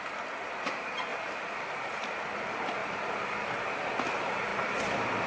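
Alfa Romeo saloon's engine running at idle, a steady drone that grows slightly louder.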